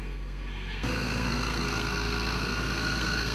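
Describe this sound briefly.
Caterpillar skid steer loader's diesel engine running steadily at low revs.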